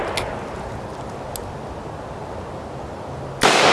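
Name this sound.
revolver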